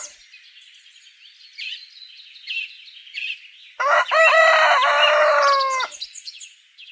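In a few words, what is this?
rooster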